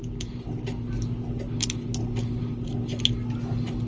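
Phillips screwdriver turning out small screws from the primer housing of a Mercury outboard carburetor, with scattered light metal clicks of tool and parts being handled, over a steady low hum.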